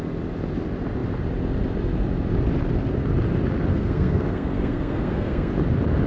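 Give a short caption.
Motorcycle engine heard while riding.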